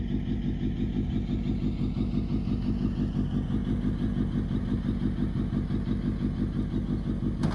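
Off-road mini buggy's engine idling steadily, with an even, rapid pulsing that holds at one speed throughout.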